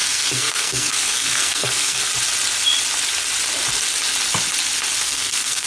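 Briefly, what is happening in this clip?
Sliced onions frying in hot oil in a large pot, with a steady sizzle. A wooden spatula stirs and scrapes against the pot now and then, making a few sharp ticks.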